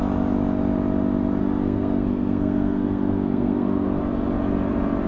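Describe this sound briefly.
Sport motorcycle engine running at a steady cruising speed, heard from the rider's seat with wind rushing past.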